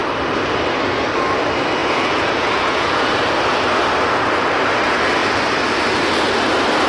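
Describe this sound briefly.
Lockheed Martin F-35B Lightning II in the hover.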